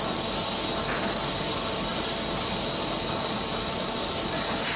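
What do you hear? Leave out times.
CNC drilling machine's core drill (annular cutter) boring a large hole in metal plate: a steady cutting noise with a constant high-pitched whine running over it.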